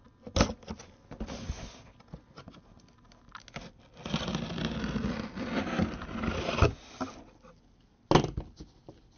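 A knife blade cutting through the packing tape along the seam of a cardboard box. There are a few sharp clicks, a short scrape, then a longer scraping slice lasting about three seconds, and one more click near the end.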